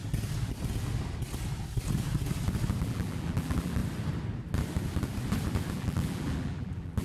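Aerial fireworks bursting in rapid succession: a dense, continuous crackle of sharp reports, with fresh loud bursts about every one to two seconds.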